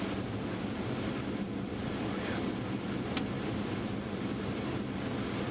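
Steady, loud rumble of airflow and engines heard inside an airliner's cockpit on final approach, with a single sharp click about three seconds in.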